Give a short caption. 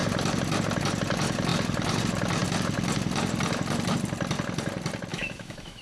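1920s Jacobsen hit-and-miss engine running with rapid, even firing.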